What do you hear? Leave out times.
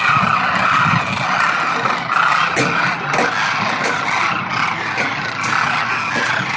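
A large flock of demoiselle cranes calling all at once, a steady din of many overlapping calls.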